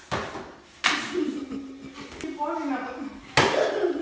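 Three sharp knocks and thumps as a ball, a hockey stick and cardboard goalie pads strike one another and the floor during a save. The first comes just after the start, the second about a second in and the loudest near the end, with voices in between.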